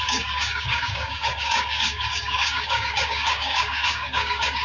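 Wire coil whisk stirring and scraping a thick cream sauce in a cast iron skillet: a continuous run of quick, soft rasping strokes.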